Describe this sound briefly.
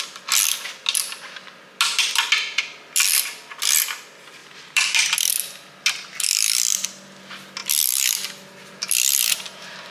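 Hand socket ratchet wrench clicking in quick back-and-forth strokes as bolts are run down into an aluminium engine block.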